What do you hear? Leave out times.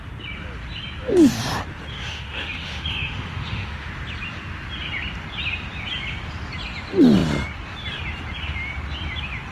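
A dense chorus of chirping night insects, with four short grunting exhales that fall in pitch, from a man doing push-ups.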